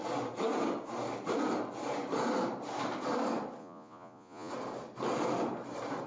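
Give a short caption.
Hand rip saw.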